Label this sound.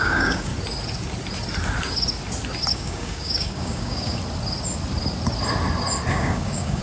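cricket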